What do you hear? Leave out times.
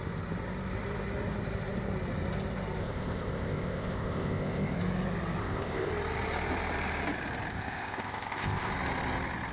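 Case 770EX backhoe loader's turbocharged 3.9-litre diesel engine running under load as the front loader bucket works.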